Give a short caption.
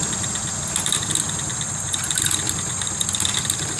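Wooden treadle spinning wheel running as raw wool is spun, its wheel and treadle giving irregular light knocks and clicks.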